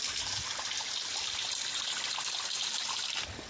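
Thin trickle of a small waterfall splashing over rock, running low after little rain. It is faint and cuts off suddenly about three seconds in.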